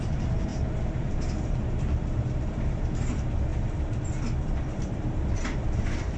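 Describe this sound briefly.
Cabin sound of a Scania N94UB Omnicity bus on the move: its diesel engine runs with a steady low drone under road noise, with occasional light clicks and rattles from the body and fittings.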